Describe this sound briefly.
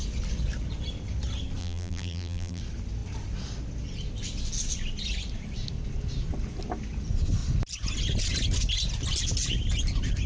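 A flock of budgerigars chattering in an aviary.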